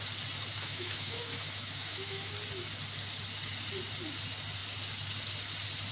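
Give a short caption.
Batter-coated snake gourd rings frying in hot oil in a pan: a steady sizzle.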